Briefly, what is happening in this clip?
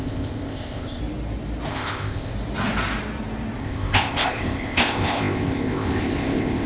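A sliding balcony door being handled and slid open, with a few knocks and scrapes.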